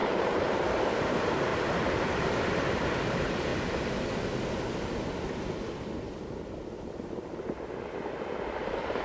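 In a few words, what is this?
ocean waves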